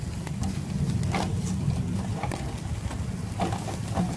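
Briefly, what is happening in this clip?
Steak and bacon-wrapped brats sizzling over a charcoal fire, with fat crackling and popping at irregular moments.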